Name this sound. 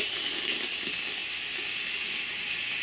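e-cigarette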